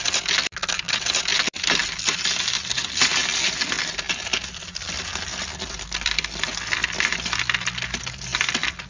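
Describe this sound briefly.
Brittle rolled soap curls being crushed by hand.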